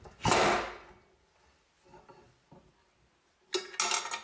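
The spring-loaded ram of a Potter USA bench stamping tool comes down in one hard whack on a steel letter stamp set on a copper blank, a single loud strike with a brief ring and no double tap. Near the end, a quick run of metal clicks and clinks as the spring clamp holding the stamp is released.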